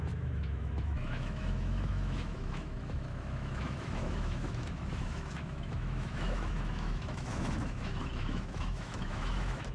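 Toyota LandCruiser 70-series four-wheel drive's engine working at low speed over wet rocks, its note shifting, with scattered knocks from the tyres on rock.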